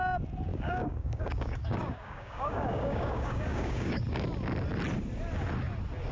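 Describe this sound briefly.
Loud, steady freefall wind roar buffeting the camera microphone during a tandem skydive, with wordless yells and whoops rising and falling over it.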